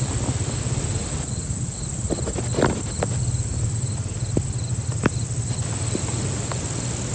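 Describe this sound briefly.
Steady, high-pitched late-summer insect chorus, with a faint low hum beneath it.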